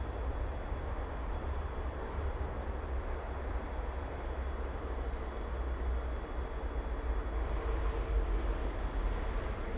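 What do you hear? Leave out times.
ED9E electric multiple unit running toward the listener over snow-covered track: a steady rumble of the train with a deep low drone.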